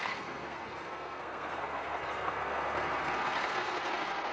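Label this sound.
diesel engine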